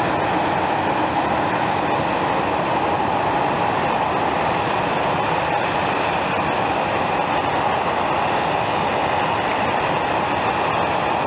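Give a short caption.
Business jet's turbofan engines running loud on the runway, with a high whine that slowly rises in pitch.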